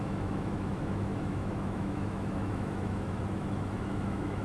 Brighton - Early Morning Seagulls
Seagulls, an early morning natural alarm clock